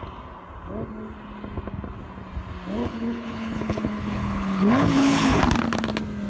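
Lamborghini Huracán LP580-2's V10 approaching, its revs jumping up three times about two seconds apart as it downshifts. It passes close by with exhaust crackles and pops, and its note drops as it drives away.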